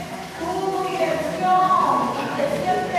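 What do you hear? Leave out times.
A person talking, with the words not clearly made out.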